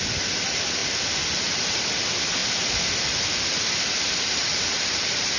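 Waterfall pouring down a rock face close by: a steady rush of falling water.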